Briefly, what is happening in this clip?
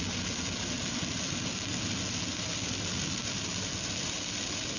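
Morning glory stick sparkler burning with a red flame, giving a steady hiss of spraying sparks.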